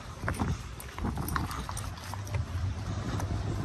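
Scattered footsteps and light taps on asphalt as a person and a leashed dog walk, over a low steady hum that comes in about half a second in.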